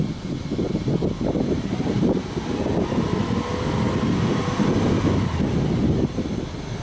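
Subaru Legacy Outback 2.5i's EJ25 flat-four exhaust running at idle, blipped once about two and a half seconds in: the pitch climbs and sinks back to idle over about three seconds.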